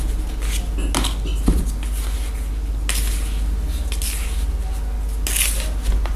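A hand stirring through dry powdered bird hand-feeding mix in a plastic tin, giving scattered rustling and scraping with a few light knocks against the plastic, over a steady low hum.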